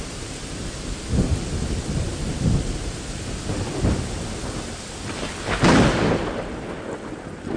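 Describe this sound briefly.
Storm sound.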